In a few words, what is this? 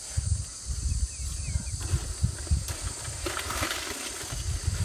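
tree branches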